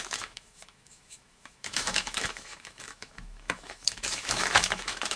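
Plastic packaging crinkling and rustling as it is handled and opened, in two spells with a lull about half a second in.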